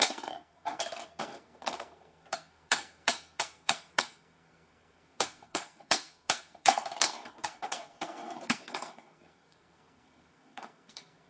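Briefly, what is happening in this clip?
Plastic toy mallet banging on a plastic pound-a-ball toy.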